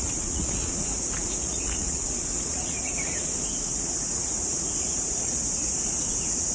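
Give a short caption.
Steady, high-pitched chorus of insects droning without a break, with a few faint bird chirps scattered through it.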